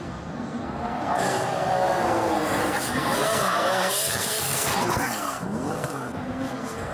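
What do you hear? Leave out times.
Drift cars' engines revving hard, the pitch swinging up and down over and over, with tyres screeching as the cars slide.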